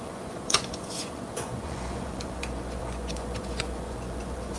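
Near-quiet room with a few faint, scattered light ticks from handling small punched cardstock pieces.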